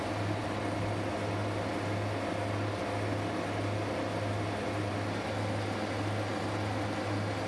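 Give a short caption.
Refrigeration equipment running with a steady low hum and an even fan-like whir, unchanging throughout.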